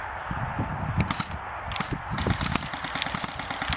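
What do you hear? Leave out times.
Airsoft guns firing: sharp snapping shots, some single and some in short rapid bursts.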